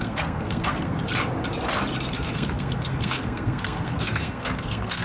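A small metal tool clinking and scraping against the pedal and crank of a child's bicycle: irregular light taps, over a steady low background rumble.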